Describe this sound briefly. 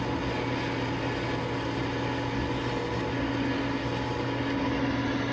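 Metal lathe running, a steady mechanical hum with several held tones from its motor and gearing.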